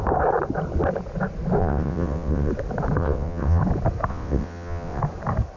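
Wind buffeting the camera's microphone in an irregular low rumble, with many short knocks from the camera being handled and swung around.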